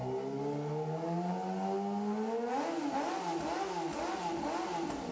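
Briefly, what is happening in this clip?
Kawasaki ZX-25R's 249 cc inline-four engine revving through a Pro Speed aftermarket exhaust.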